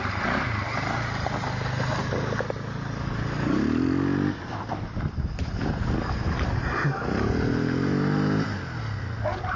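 Quad bike (ATV) engine running loud and revving up twice in rising sweeps, about four seconds in and again from about seven to nine seconds, as the quad labours through soft, flooded ground. A rider puts the struggle down to it being too soft, and maybe to wheels too small.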